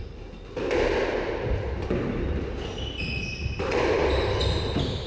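Squash rally: two loud hits of the ball, about a second in and again near four seconds in, each ringing in the enclosed court, with short squeaks of court shoes on the wooden floor in between.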